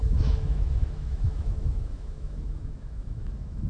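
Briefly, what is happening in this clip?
Wind buffeting the microphone in a 15 to 20 mph breeze.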